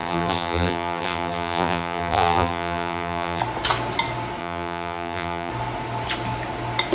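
Close-up chewing of a crunchy hard-shell beef taco, with scattered mouth clicks and one sharp knock about two seconds in, over a steady low hum.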